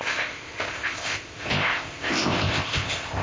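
Irregular thumps and rustling as a person settles into a padded gaming chair, the strongest knock about one and a half seconds in, over a steady low hum.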